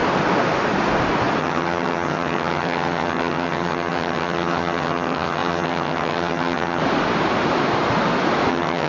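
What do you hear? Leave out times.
Stream water rushing over smooth granite ledges in shallow cascades.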